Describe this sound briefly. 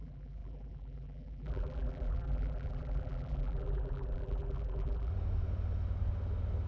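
Motorcycle on the move: a steady low engine rumble with road and wind noise.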